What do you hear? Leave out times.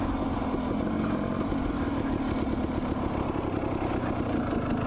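Dirt bike engine running at low revs on the trail, pulsing unevenly.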